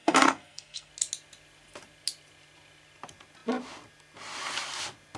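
Handling noises from an old white plastic Apple keyboard being moved on a desk: a sharp knock about half a second in, scattered key and case clicks, and a short sliding scrape just past the middle as it is pushed into place, then light clicks as a small Torx screwdriver is set into one of its screws.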